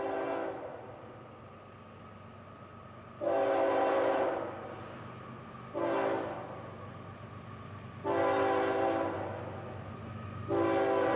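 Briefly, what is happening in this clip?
Approaching Florida East Coast Railway diesel locomotive sounding its air horn in a series of about eight long and short blasts, growing louder as it nears. The later blasts run long, long, short, long, the standard grade-crossing warning. A steady low engine rumble lies underneath.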